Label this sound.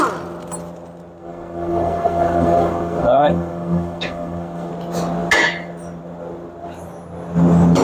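impact wrench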